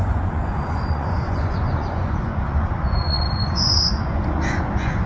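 Songbird singing: a short phrase sung twice, a thin high held whistle followed by a brighter, higher note and a few quick falling notes, over a steady low background rumble.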